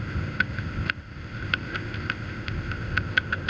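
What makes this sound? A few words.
ATV engine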